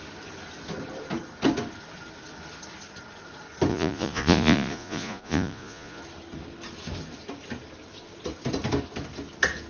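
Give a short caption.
Kitchen tap running into a stainless-steel sink while a pan and kitchenware are washed.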